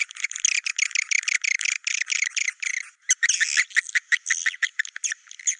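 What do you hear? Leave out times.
Edible-nest swiftlet lure call: a dense, continuous twittering chatter of rapid high chirps.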